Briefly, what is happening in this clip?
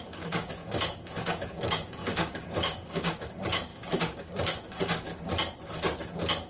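Cowboy OUTLAW hand-crank leather sewing machine stitching through three layers of heavy tooling leather.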